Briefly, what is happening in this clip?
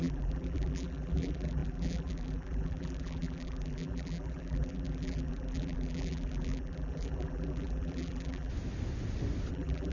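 Thunder rumbling low and steadily from a thunderstorm, with light rain and a few faint drop ticks.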